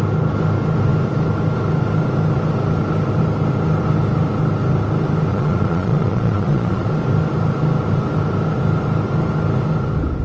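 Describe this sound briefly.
A boat's engine running steadily with a deep hum.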